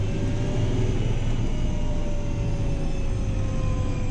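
John Deere 8520 tractor running along the road under steady load, its six-cylinder diesel giving a continuous low drone with a whine that slowly sinks in pitch. A short click at the very start.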